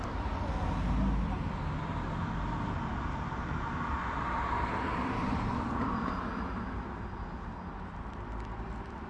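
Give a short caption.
City street ambience: a steady hum of road traffic with a low rumble underneath.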